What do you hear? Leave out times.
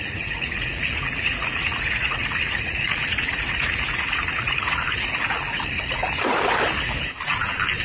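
A topwater lure being worked across the surface with a steady churning of water.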